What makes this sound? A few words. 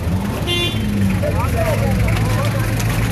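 car engine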